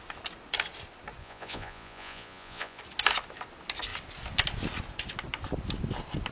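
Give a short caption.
Wooden pieces of a Nina Ottosson Dog Power puzzle board clicking and knocking as a hound noses and paws at its blocks and pegs. Irregular taps.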